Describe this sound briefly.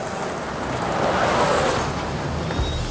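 Footsteps.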